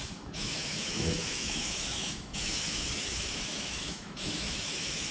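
Aerosol can of Spray Fix high-strength contact adhesive spraying in a steady hiss, let off in four long squirts with three brief breaks.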